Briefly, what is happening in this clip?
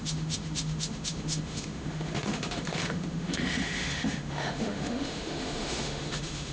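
A plastic K-cup coffee pod shaken close to the microphone.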